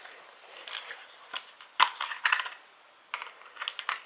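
A string of small, irregular plastic clicks and taps as a handheld TV remote is handled and its battery cover is opened.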